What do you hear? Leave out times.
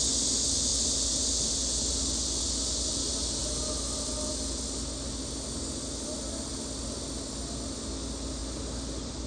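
Steady high hiss that swells and fades slowly, over a faint low hum.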